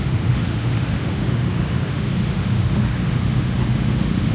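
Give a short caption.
Steady low outdoor rumble.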